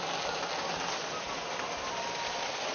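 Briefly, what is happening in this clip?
Shrimp and vegetables sizzling in a hot wok as Chinese cooking wine is poured in.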